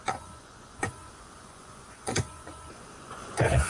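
Three faint, short clicks about a second apart, then a louder short low thump near the end, over a quiet room.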